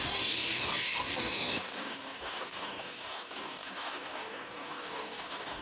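Wet sandpaper rubbed by hand over the primed spokes of an alloy wheel: a steady scratchy hiss of wet-sanding the primer smooth before painting. About one and a half seconds in it changes abruptly to a brighter hiss.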